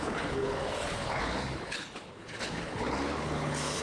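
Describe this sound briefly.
Heavy diesel engines of trial trucks revving hard and labouring on steep dirt slopes, the pitch rising and falling again and again as the throttle is worked.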